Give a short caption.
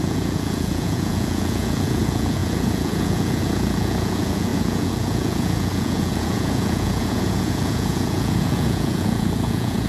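Boeing B-17G Flying Fortress's Wright R-1820 Cyclone nine-cylinder radial engines idling steadily, a loud, low propeller drone that holds even with no revving.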